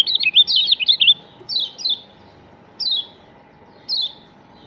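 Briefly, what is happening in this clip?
Lombok yellow white-eye (kecial kuning, a Zosterops white-eye) calling.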